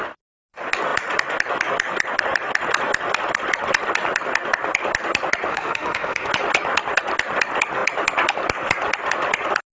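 Rapid, evenly spaced clicking, several clicks a second, over a steady hiss; it cuts out briefly twice.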